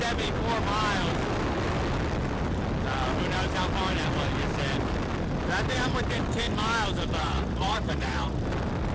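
Motorized bicycle's small gasoline engine running steadily at cruising speed, mixed with loud wind buffeting the microphone.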